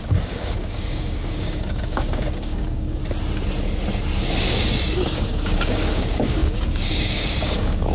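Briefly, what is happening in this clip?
Car seat belt being handled by a small child: the webbing and a puffy nylon jacket rustle in two stretches.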